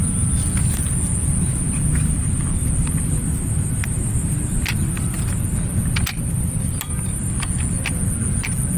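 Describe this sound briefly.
Steady high-pitched insect chirring from the rice paddy, broken by a few sharp clicks.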